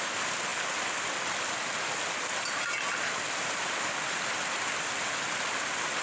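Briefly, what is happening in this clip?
Small waterfall and stream running steadily.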